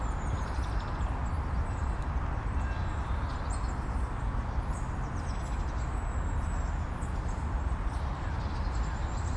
Soundscapes > Other
A morning recording from Hopwas Woods, Staffordshire. Zoom F3. Stereo. EM272Z1 Mics.
ambience, birds, field-recording, forest, nature, traffic, woodland, woods